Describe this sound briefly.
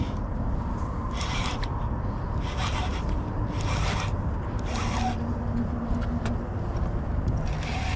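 Baitcasting reel being cranked in short bursts to bring in a hooked striped bass, a whirring scrape with each run of turns, over a steady low rumble.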